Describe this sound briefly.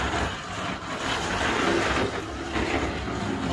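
Slot car lapping a large slot car track under hand-controller power, its small electric motor and pickup running along the plastic track, the sound swelling and fading as the car goes round.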